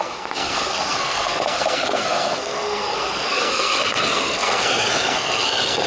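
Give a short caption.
Electric drive of a 1/16-scale radio-controlled John Deere 9620RX tracked tractor whining as it drives, its pitch rising and falling with speed.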